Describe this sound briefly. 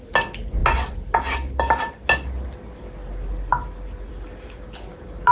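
A cooking utensil scraping and knocking minced meat out of a non-stick pan into a glass baking dish.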